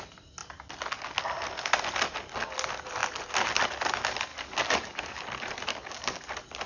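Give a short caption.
Scissors cutting open a plastic poly courier mailer, the plastic film crinkling and crackling in many quick strokes as it is cut and handled.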